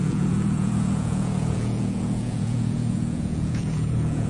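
SUV engine idling with a steady, even low hum.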